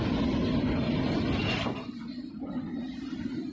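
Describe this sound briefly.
PVC tape shrink-wrap packing machine running: a steady whirring noise with a low hum.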